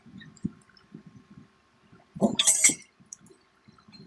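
Close-up chewing and mouth sounds of people eating fried snacks, a steady run of small wet clicks and smacks, with one louder, sharper burst about two seconds in.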